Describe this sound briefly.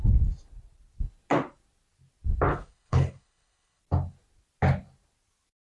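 Tarot cards being riffle-shuffled.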